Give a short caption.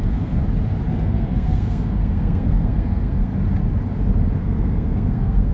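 Steady low road and engine rumble inside the cabin of a Toyota Kijang Innova Reborn creeping along in heavy highway traffic.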